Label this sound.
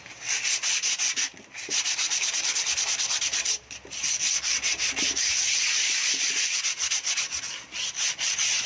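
sandpaper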